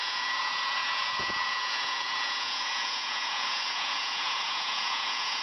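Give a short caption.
Electric hair dryers blowing steadily, with a fixed whine in the airflow.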